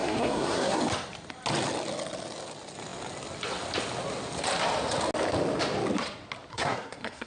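Skateboard wheels rolling on concrete, broken by sharp clacks of the board hitting the ground, the loudest about one and a half seconds in and again near the end.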